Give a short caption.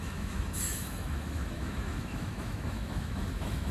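Freight cars of a long mixed freight train (covered hoppers, gondolas and tank cars) rolling past: a steady low rumble of steel wheels on the rails.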